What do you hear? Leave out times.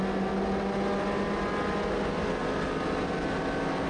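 Race car engine heard from inside the cabin, running hard at high revs.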